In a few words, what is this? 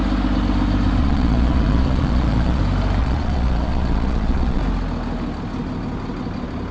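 truck engine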